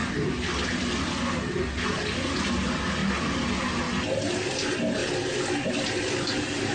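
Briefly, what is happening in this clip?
Water running from a tap into a sink, steady and splashing, with a few light knocks now and then.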